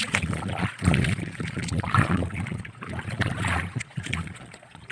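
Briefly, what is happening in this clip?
Wind buffeting the microphone in uneven gusts, with small waves lapping and slapping against the hull of a small outrigger canoe.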